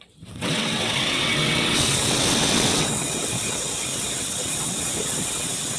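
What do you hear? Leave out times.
Jigsaw cutting 6 mm steel plate.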